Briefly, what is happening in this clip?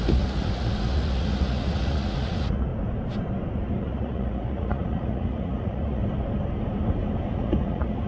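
Steady low background rumble and hiss of an outdoor recording, with no distinct event in it.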